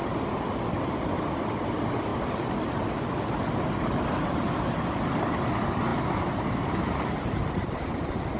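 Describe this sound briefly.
Rough, storm-driven sea surf, with waves washing and breaking against a rock-boulder embankment, and wind rumbling on the microphone.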